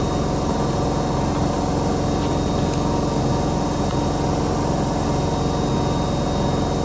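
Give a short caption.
Zanussi ZWT71401WA washer-dryer on its 1400 spin with a load of soaking-wet towels: a steady motor whine over a low hum, holding an even speed throughout.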